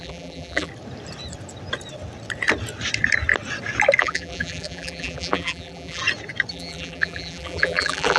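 Paddling an inflatable kayak: scattered knocks and clicks of the paddle against the boat, and a louder rush of water splashing near the end. Faint, short high chirps from a small animal repeat throughout.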